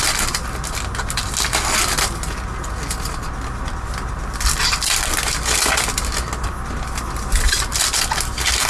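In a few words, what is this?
card pack wrapper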